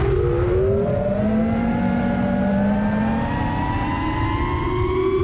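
Brushless motors and propellers of a 5-inch FPV freestyle quadcopter whining, the pitch climbing steadily over several seconds as the throttle comes up, with wind rush on the onboard camera's microphone.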